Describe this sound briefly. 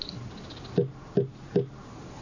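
Ceremonial knocks in an initiation rite.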